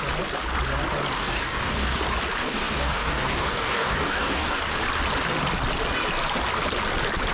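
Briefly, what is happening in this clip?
A stream of running water, a steady rushing flow.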